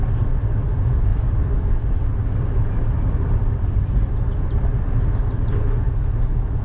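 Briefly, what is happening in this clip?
Wind rumbling on the microphone of a GoPro Hero10 Black riding on a moving bicycle, a steady low rumble with no break.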